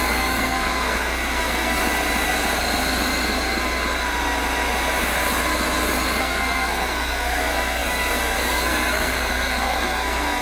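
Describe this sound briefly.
AirCraft PowerGlide cordless hard floor cleaner running, its twin rotating microfibre pads spinning on a tiled floor: a steady motor whine over a low hum.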